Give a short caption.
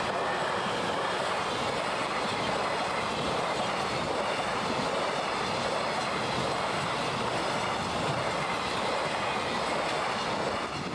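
Japanese level-crossing warning bell ringing in a steady repeating pattern as a high-speed electric freight train approaches.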